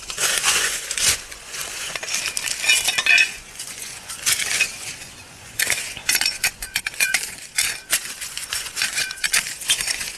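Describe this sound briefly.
Small metal hand trowel and pointed steel digging tool scraping and chinking against gravel and stones in dry, stony soil: a busy run of sharp clicks and scrapes with an occasional brief metallic ring.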